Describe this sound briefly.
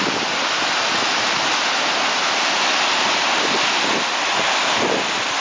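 Mountain stream rushing loudly as whitewater rapids over rocks: a steady, unbroken roar of water.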